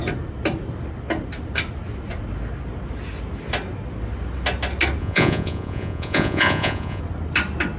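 Scattered light clicks and taps at uneven intervals, bunched in the middle, from hand tools and metal parts being worked on a car's exhaust.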